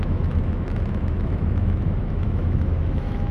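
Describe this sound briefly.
Steady low rumble of a large container ship under way.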